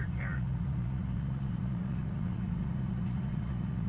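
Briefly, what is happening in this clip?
Semi truck's diesel engine running at low road speed, heard from inside the cab.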